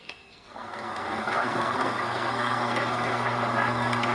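Cassette playing through the 1985 Pontiac Fiero's factory tape deck, very slowly: a low, steady drone that starts about a second in and cuts off suddenly near the end. The slow playback is a sign of friction in the old tape mechanism.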